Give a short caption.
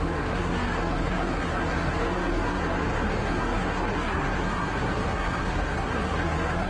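Large farm tractor's diesel engine running steadily while its three-point hitch is brought onto a concrete hitch weight.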